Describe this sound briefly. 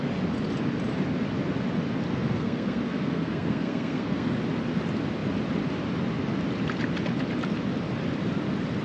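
Steady rushing of a fast-flowing river running high after heavy rain.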